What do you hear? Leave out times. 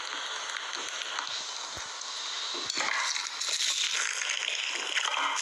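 Hands squeezing and kneading slime packed with small foam beads (floam) and pressing into loose foam beads, giving a dense, continuous crackling and popping of many tiny clicks.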